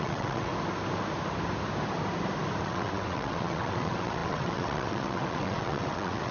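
Steady background noise of a metro station concourse: a constant low hum with an even hiss over it and a faint steady tone, with no distinct events.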